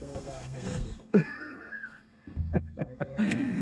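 A man's voice exclaiming excitedly in no clear words, broken by two sharp knocks.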